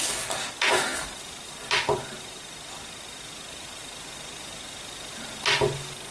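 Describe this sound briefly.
Sharp, separate clicks from a Tenma bench power supply's front-panel controls as its voltage and current are turned down, some coming in pairs, with a quiet gap between them.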